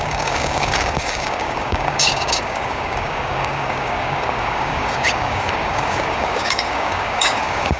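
Steady hiss of rain falling, with a few sharp metallic clinks as the aluminium parts of a camping spirit stove are handled and fitted together.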